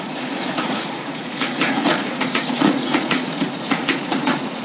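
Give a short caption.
Chain and derailleur gears of a Dawes Galaxy touring bicycle running on a workstand: a steady whir of the chain over the sprockets and derailleur, with many irregular sharp clicks and ticks, as the gear setup is checked.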